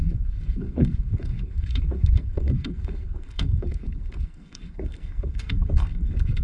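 Wind buffeting the microphone and water lapping against a kayak's hull, with irregular small knocks and splashes scattered throughout and a brief lull about four seconds in.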